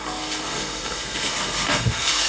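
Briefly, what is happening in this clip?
Clothes being pulled off and flung about: several quick, sharp fabric swishes and knocks at irregular times.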